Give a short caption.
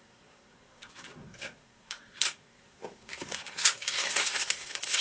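Handling sounds at an NCR Class 6000 mechanical cash register: a run of sharp clicks and knocks.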